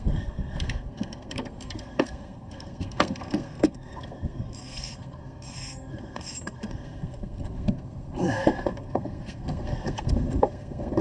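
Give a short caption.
Irregular knocks, clicks and splashes as a fish is netted at the side of a small boat and lifted aboard, over a steady low rumble.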